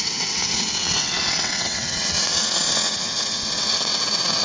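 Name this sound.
cordless drill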